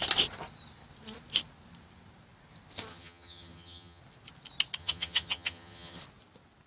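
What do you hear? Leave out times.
Hens and an Australian brush-turkey pecking grain and scratching in dry leaf litter: scattered sharp clicks, rustles and scrapes.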